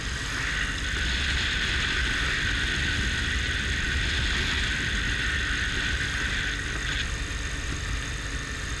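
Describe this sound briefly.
Motorcycle engine running while under way, with wind noise.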